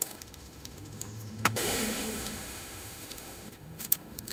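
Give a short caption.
Sharp small clicks and taps of plastic and metal camera parts being handled and pried apart by hand, scattered irregularly.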